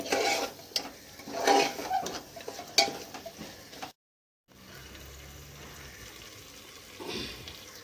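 Metal spoon stirring and scraping chunks of marinated mutton through masala frying in an aluminium pressure cooker, about one scraping stroke a second with small clinks against the pot. The sound cuts out briefly a little past halfway, then the pot sizzles more quietly with one more scrape near the end.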